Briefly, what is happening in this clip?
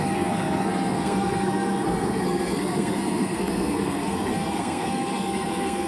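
Indonesian CC206 diesel-electric locomotive with its engine running steadily.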